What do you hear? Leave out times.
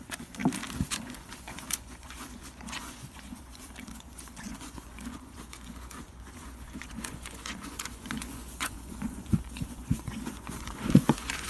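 A horse eating a grain feed mix from a plastic bucket: irregular crunching and clicking as it chews.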